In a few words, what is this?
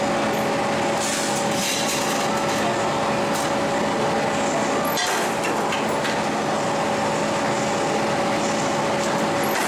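punch press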